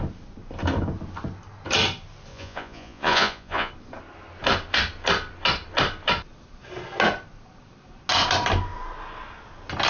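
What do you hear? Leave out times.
Workshop assembly sounds: many separate sharp knocks and clicks as wooden blocks and parts are set down on a wooden workbench, with bolts and washers clinking and a ratchet wrench tightening hex bolts into a wooden block.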